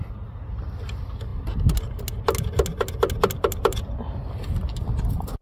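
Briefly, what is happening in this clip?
Hand tools working in a car's engine bay.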